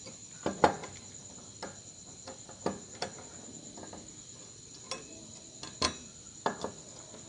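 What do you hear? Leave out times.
A screwdriver and small screws clicking and tapping against an aluminium heatsink as transistors are screwed down.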